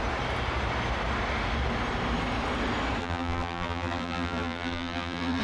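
Twin Pratt & Whitney Canada PW306 turbofans of a Cessna Citation Latitude running at low power as the jet rolls along the runway after landing: a steady rushing hum with a faint whine that rises slowly in pitch and grows a little louder toward the end.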